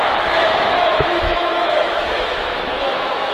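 Ice hockey rink ambience during play: a steady murmur of crowd and arena noise, slowly fading, with a low thump right at the start and a couple of faint knocks about one and a half seconds in.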